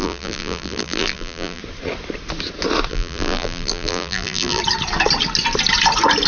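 Crunching on a tortilla chip, then about four and a half seconds in, water poured from a plastic bottle into a small stainless steel pot, splashing and trickling.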